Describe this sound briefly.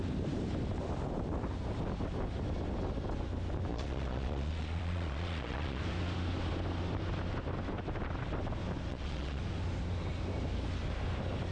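Wind buffeting the microphone on a motorboat under way on a lake, over a steady low engine hum and rushing water.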